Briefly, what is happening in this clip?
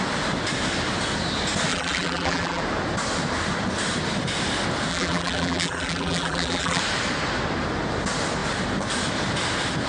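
Golden Spot SA-2000AF-A multi-point wire mesh welding machine running.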